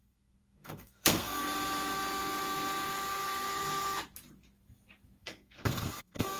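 Cordless drill/driver running steadily for about three seconds while backing screws out of a model airplane's fuselage, then a couple of short bursts near the end.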